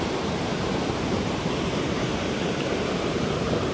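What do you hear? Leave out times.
Small mountain stream rushing over rocks and little cascades, a steady rush of water.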